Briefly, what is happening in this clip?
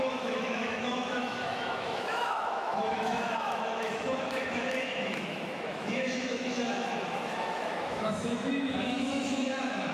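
Many voices from spectators and corners in a large sports hall, several people calling out at once, with the hall's echo.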